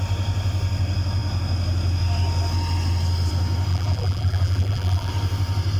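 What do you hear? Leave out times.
Class 34 diesel-electric locomotive hauling a passenger train past, its engine giving a steady low drone with a fast even throb, a faint thin high whine above it.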